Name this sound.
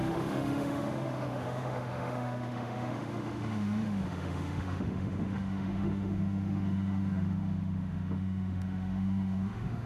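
car engine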